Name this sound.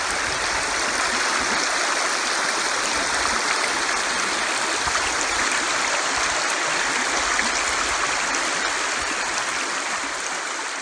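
river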